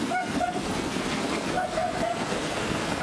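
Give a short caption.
Steady rush of a small rocky stream flowing over stones.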